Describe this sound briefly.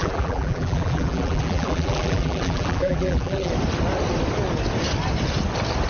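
Small lake waves breaking and washing up over a pebble shore, heavily covered by wind buffeting the microphone.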